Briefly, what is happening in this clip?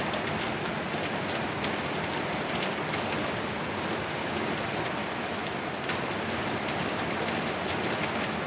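Steady rushing and splashing of a mountain stream tumbling over boulders in small waterfalls, with spring water pouring off a rock face.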